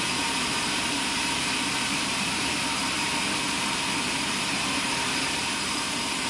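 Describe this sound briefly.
Large band sawmill running steadily while ripping a timber board lengthwise, a constant whine over a steady drone.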